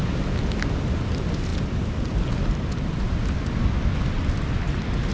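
Wind buffeting the microphone: a steady low rumble that stays even throughout.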